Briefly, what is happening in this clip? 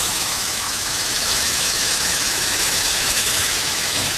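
Marinated chicken pieces sizzling steadily in hot oil in a thick kadai.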